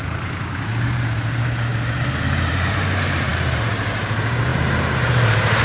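Jeep Grand Cherokee engine running under load as the off-roader crawls up a deep muddy rut, getting louder about half a second in and loudest near the end as it comes close.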